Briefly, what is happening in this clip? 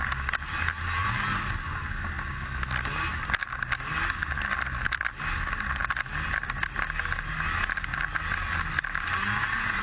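Snowmobile engine running under throttle, its pitch rising and falling again and again as the throttle is worked, with a rattle of unknown cause throughout.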